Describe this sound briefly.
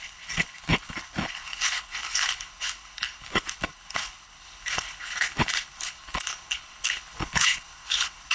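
Dry plant material and paper being handled: irregular light crackles, crinkles and sharp little clicks, scattered and unevenly spaced, as pieces are picked up and set in place.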